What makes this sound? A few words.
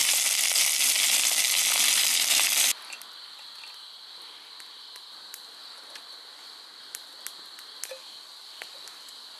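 frying food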